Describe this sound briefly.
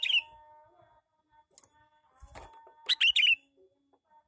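Male sooty-headed bulbul (kutilang) calling.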